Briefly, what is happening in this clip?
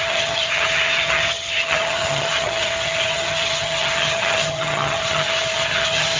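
Vacuum cleaner running steadily with a constant whine, its hose nozzle sucking at a car's brake assembly. The nozzle scrapes and rubs now and then against the metal parts.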